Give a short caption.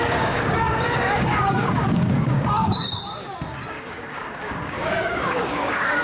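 A basketball bouncing on a hardwood gym floor during play, under shouting voices from players and spectators.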